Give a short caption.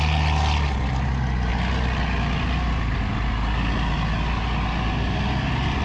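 Laden ten-wheel dump truck's diesel engine running hard as the truck crawls over wet dirt, a loud, steady low drone.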